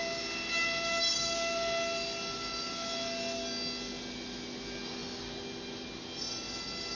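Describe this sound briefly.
CNC router spindle running with a steady high whine while the gantry head routes a wood panel, a noisy cutting and dust-extraction hiss under the whine.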